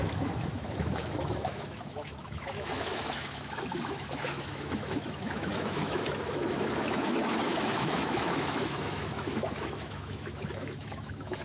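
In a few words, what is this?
water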